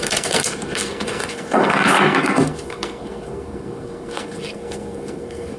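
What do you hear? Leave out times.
A deck of oracle cards being shuffled by hand.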